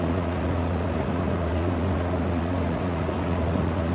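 Steady fan noise over a constant low hum.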